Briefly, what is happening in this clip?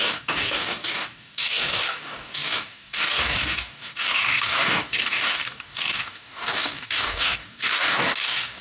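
Small metal shovel scraping and scooping through wet, gravelly concrete, spreading it out, with many short, irregular scrapes and clinks of the blade against stones.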